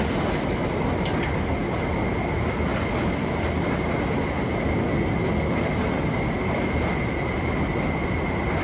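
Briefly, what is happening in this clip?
MTR electric trains running over the rails: a steady rumble of wheels on track.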